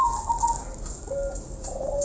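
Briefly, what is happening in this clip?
Several caged doves cooing in repeated phrases.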